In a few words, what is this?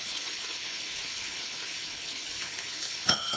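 sizzling water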